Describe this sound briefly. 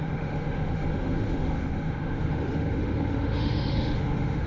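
MAN NL323 Lions City city bus's diesel engine and drivetrain running steadily under way, heard from inside the bus with road rumble. The engine notes shift slowly in pitch.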